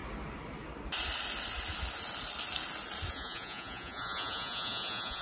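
Steady hiss of batter cooking in a hot cast-iron pulppang mold as it is poured into the cells. It starts about a second in.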